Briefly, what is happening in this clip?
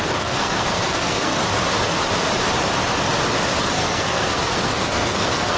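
Steady rush of flowing river water.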